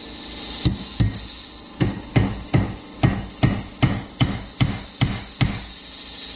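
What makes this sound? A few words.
hammer and chisel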